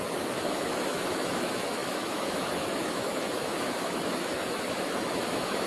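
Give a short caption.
Steady rushing of churning white water in a cruise ship's wake, stirred up by the ship's propellers.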